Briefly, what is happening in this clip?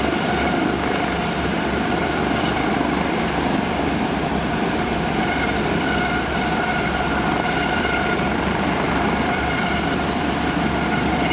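US Coast Guard HH-65C Dolphin twin-turbine helicopter hovering low over the sea: steady rotor and turbine noise with a high, even whine that holds its pitch.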